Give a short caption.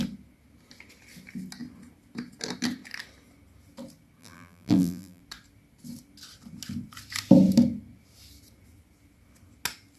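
Hands taking apart a black plastic compression pipe coupling: irregular plastic clicks, scrapes and light knocks as the nut is unscrewed and the plastic rings and rubber O-rings are handled and set down on paper.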